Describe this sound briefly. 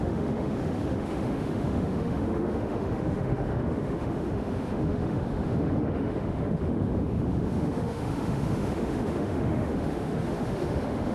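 Steady wind buffeting the microphone, mixed with ocean surf washing against granite shore rocks.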